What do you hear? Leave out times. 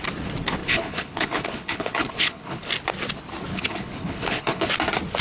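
Disposable paper face towels handled and torn off a roll and stacked into a clear acrylic holder: a string of short, irregular paper rustles and rips.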